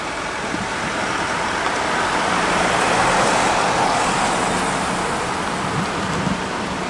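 Road traffic noise: a steady rush of vehicles with a low engine hum, swelling towards the middle and then easing off, with a couple of faint knocks near the end.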